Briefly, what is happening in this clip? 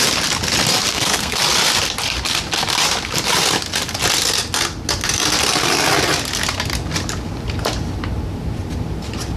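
Brown kraft packing paper crinkling and rustling as it is unwrapped from around a plant.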